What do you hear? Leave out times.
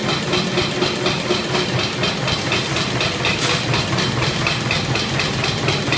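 Homemade magnet-motor contraption running: a fast, even mechanical clatter over a steady low hum.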